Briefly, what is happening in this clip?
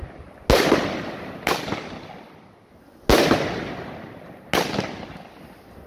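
A Blackboxx 'Sauron' 13-shot consumer fireworks battery firing shot after shot of titanium-gold comets.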